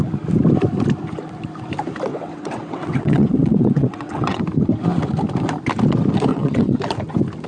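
Water slapping and splashing against the hull of a small open wooden boat in irregular surges, with wind buffeting the microphone. Brief knocks are scattered through it.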